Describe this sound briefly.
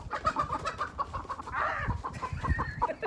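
Hens clucking in quick, repeated calls as they are chased.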